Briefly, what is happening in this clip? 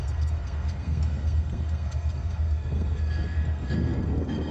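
Diesel locomotive's multi-chime air horn sounding the grade-crossing signal: two long blasts, a short one and a long one, each a chord of several notes at once.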